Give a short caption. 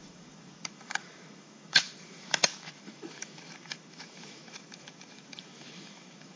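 Plastic clicks and knocks as a GoPro in its housing is handled and worked into a head strap's plastic mount, with faint rubbing in between; a few sharp clicks stand out.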